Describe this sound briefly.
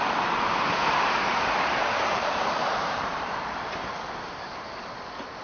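A car passing on the road.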